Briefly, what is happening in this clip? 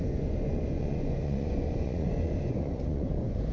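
Honda CRF250L's single-cylinder four-stroke engine running steadily while riding at trail speed, with a dense low rumble on the helmet-mounted camera's microphone.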